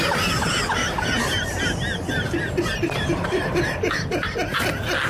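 Men laughing hard: high, wavering wheezy laughter, then a run of short rhythmic laugh pulses, over a steady low rumble of the moving train.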